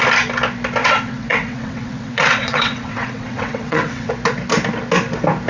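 Pens, pencils and markers being handled, clicking and clattering against each other and the desk in an irregular string of sharp knocks, over a steady low hum.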